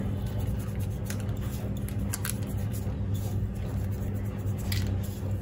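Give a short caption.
Sesame seeds sprinkled by hand onto egg-washed dough and parchment paper, a few faint light ticks and rustles, over a steady low hum.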